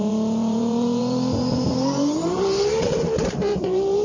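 A high-powered car engine at full throttle, its pitch climbing steadily as the car accelerates hard, with a high whine rising alongside it midway. The engine note drops back near the end.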